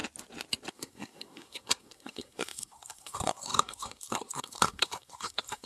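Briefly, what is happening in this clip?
Close-miked crunching and chewing of dry Turkestan clay dipped in clay paste: a dense run of sharp crunches, broken by a few short pauses between bites.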